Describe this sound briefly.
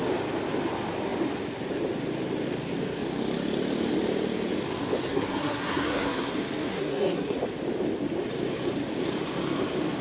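Wind buffeting the microphone on a moving bicycle, a steady low rumble, with traffic on the road alongside.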